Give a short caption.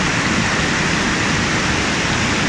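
Waterfall rushing steadily.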